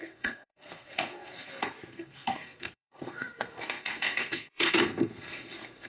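Uno cards being shuffled and dealt onto a table: scattered sharp clicks and taps, with a quick run of clicks about three and a half seconds in and a louder brief rustle just after five.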